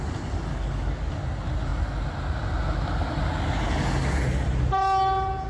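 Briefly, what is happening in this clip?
Two TEM18 diesel shunting locomotives hauling a freight train, their engines rumbling louder as they approach.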